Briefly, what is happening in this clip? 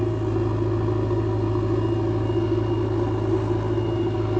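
JCB 3DX backhoe loader's diesel engine running steadily under working load while the backhoe digs.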